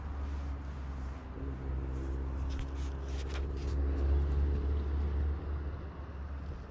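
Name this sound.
engine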